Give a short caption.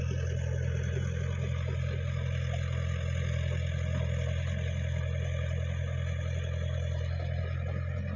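Diesel engine of a Caterpillar E70B crawler excavator running at a steady, unchanging pitch as the machine tracks through flooded mud.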